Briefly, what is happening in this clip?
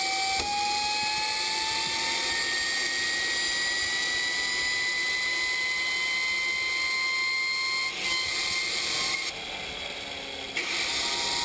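Compressed air hissing through a hose into a homemade gas turbine, spinning it up. The turbine's whine rises in pitch.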